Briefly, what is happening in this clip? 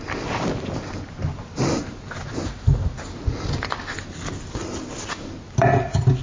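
New brake pads and a steel caliper bracket being handled and fitted together: irregular clinks and knocks of metal parts.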